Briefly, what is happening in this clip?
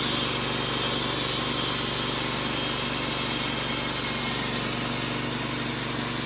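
TimberKing 1220 bandsaw mill running steadily: its engine drives the band blade through a cherry log as the sawhead travels along the cut.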